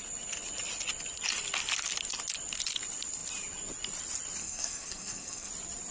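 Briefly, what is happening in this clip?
Steady high-pitched insect trill from crickets or cicadas.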